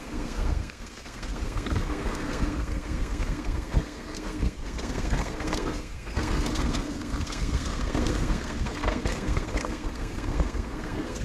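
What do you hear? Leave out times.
Mountain bike descending a dirt singletrack at speed: steady wind and tyre rumble with frequent knocks and rattles from the bike over roots and rocks.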